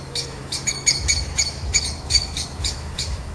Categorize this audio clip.
Sound effects > Animals